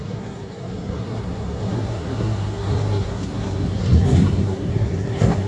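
A motor vehicle's engine running with a steady low hum that grows gradually louder, with a sharp click just after the start.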